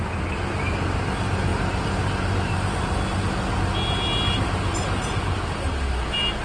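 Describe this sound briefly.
Low, steady hum of a river launch's diesel engine running at idle, over a general outdoor haze.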